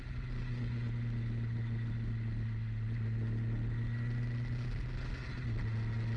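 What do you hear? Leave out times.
Motorcycle engine running under way with rushing wind.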